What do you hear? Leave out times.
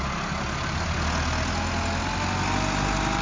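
Farm tractor's diesel engine running steadily as it tows a heavily loaded low-bed trailer.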